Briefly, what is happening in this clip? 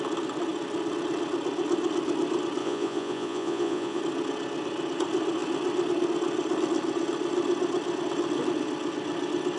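Milling machine running a boring head, the boring bar cutting metal as the quill is fed down by hand: a loud, steady hum with a slight pulse.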